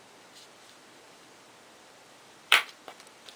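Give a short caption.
A few short, sharp clicks and taps of a clear acrylic stamp block against the ink pad and work table.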